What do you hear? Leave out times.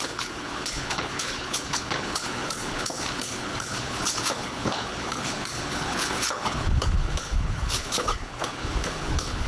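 Knife blade chopping into the husk of a young coconut.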